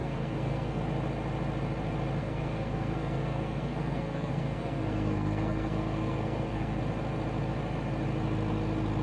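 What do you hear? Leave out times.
JCB 3CX backhoe loader's diesel engine running steadily while the backhoe arm digs, its note shifting slightly several times as the hydraulics take load.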